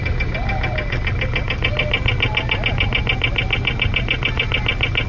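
Audible pedestrian crossing signal ticking rapidly, about eight ticks a second, during the green walk phase; it grows louder about one and a half seconds in. Underneath is a low, steady rumble of traffic.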